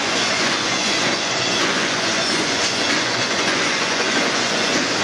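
Freight cars of an intermodal train, flatcars loaded with highway trailers, rolling past: a loud, steady rush of steel wheels on rail, with faint high wheel squeals now and then.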